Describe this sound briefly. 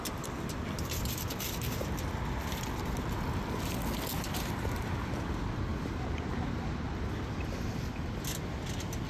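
City street traffic: cars running along the avenue as a steady hum of engine and tyre noise.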